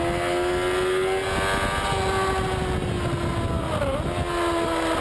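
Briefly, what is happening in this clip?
Sport-bike engine running hard at race pace, its pitch rising and falling through the corners.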